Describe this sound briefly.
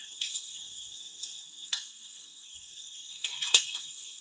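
Hot oil hissing steadily in a kadhai as fried egg bhajis are lifted out, with a few light clinks of a steel slotted spoon against the pan and a steel plate.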